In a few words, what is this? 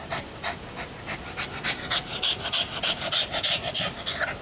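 dog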